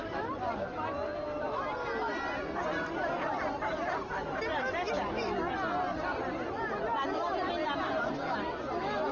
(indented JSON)
{
  "title": "lisbon goethe institut - children party",
  "date": "2010-07-02 18:00:00",
  "description": "party with many children in the garden of goethe institute.",
  "latitude": "38.72",
  "longitude": "-9.14",
  "altitude": "69",
  "timezone": "Europe/Lisbon"
}